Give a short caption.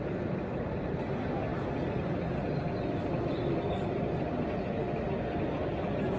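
Steady crowd babble in a large hall, with a model diesel locomotive running on the layout.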